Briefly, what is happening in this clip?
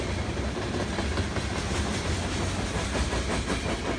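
BNSF freight train of tank cars rolling past close by: a steady rumble with the clickety-clack of wheels over rail joints. Brief high wheel squeals come through a few times.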